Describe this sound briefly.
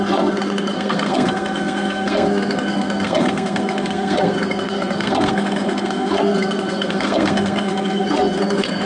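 Desktop laser engraver's stepper-driven head sweeping back and forth as it engraves wood.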